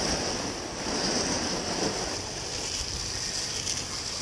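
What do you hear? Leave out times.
Water from a garden hose spray nozzle spraying steadily against the aluminum hull of a boat on its trailer.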